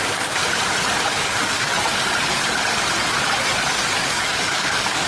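A steady, even rush of water, with no pauses or changes.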